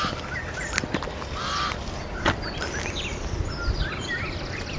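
Crows cawing, hoarse calls repeated about every second or two, with other birds chirping and a rattling call in the second half. Footsteps crunch on a gravel road.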